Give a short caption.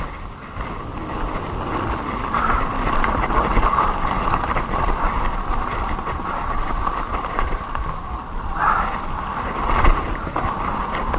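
Haibike Sduro e-mountain bike rolling fast downhill on a gravel track: steady tyre noise on gravel with frequent small knocks and rattles from the bike over bumps.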